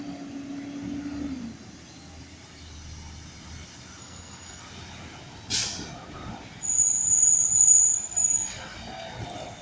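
Garbage truck (a Heil DuraPack Rapid Rail automated side loader) pulling up and stopping at an intersection: a sharp air hiss about five and a half seconds in, then a loud, high-pitched brake squeal lasting about a second and a half. Another burst of air hiss near the end as it moves off and turns.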